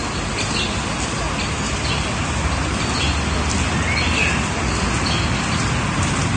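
Birds giving short, high chirps now and then over a steady low rumbling background noise.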